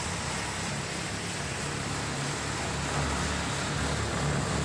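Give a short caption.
High-pressure washer jet spraying against the steel mixer drum and frame of a ready-mix concrete truck, a loud, steady hiss of water, with a low engine hum underneath.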